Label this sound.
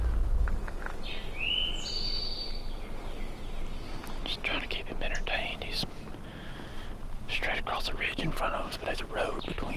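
wild turkey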